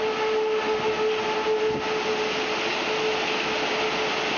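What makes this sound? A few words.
wind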